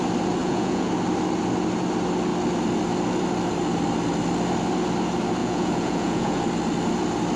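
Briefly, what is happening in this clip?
JCB 3DX backhoe loader's diesel engine running steadily while the backhoe arm digs and lifts soil, with a constant low drone.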